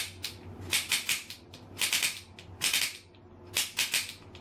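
Potato cannon's hand-held sparker clicking over and over, in quick groups of two or three about once a second, without setting off the cannon. Its electrodes are too far apart to make a spark.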